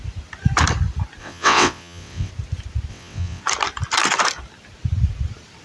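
Birds' beaks and feet tapping on the plastic bottles and trays of a drinking station: a few sharp clicking taps, the last ones in a quick cluster.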